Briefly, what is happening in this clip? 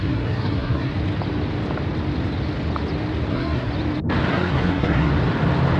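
Steady hiss with a faint low hum and scattered faint clicks, typical of an old film soundtrack.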